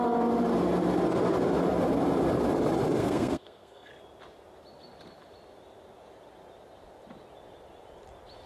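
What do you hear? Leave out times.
ST43 diesel locomotive (Romanian-built 060DA with a Sulzer engine) passing close with a train of wagons.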